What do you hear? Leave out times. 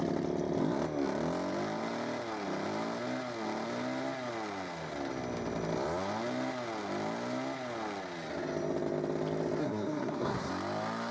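The small two-stroke engine of a 1996 Sabre HTS-43 hedge trimmer.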